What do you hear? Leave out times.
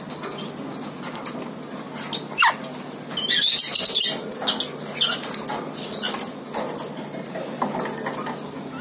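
A rainbow lorikeet moving about its wire cage: scattered clicks, taps and scratches of its beak and feet on the bars and perch. Among them are a few brief, sharper noises.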